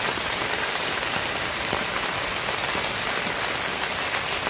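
Steady rain falling: an even hiss made of many small drop ticks.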